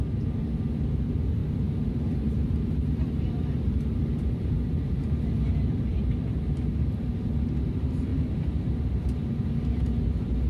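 Steady low rumble inside the cabin of an Embraer 190 airliner in flight on approach: its General Electric CF34-10E turbofan engines and the airflow over the fuselage, heard from a window seat.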